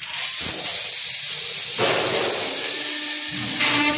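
Multi-function CNC panel drilling machine starting its cycle: a steady hiss comes on just after the start and thickens about two seconds in, and a steady hum joins about three seconds in.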